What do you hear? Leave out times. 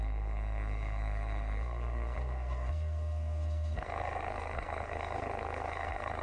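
Kicker Comp C 12-inch car subwoofer (44CWCD124) playing free air, with no enclosure, through a test-tone mix from 26 to 52 Hz.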